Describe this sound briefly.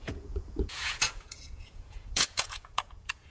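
Light clicks and taps of metal tongs and utensils as ramen toppings are laid into an aluminium mess tin.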